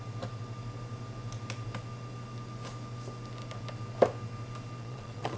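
Plastic side cover of a Yamaha R3 being pressed back onto the bike: a few light clicks and knocks, with one sharp snap a little past halfway as the panel seats. A steady low hum runs underneath.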